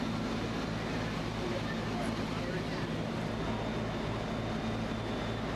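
Fire apparatus engine running steadily at the fireground: an even low hum made of several pitches, over a constant rushing background noise.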